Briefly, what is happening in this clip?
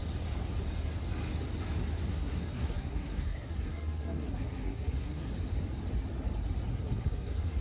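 Double-stack container freight cars rolling past on the rails, a steady heavy rumble of wheels and cars.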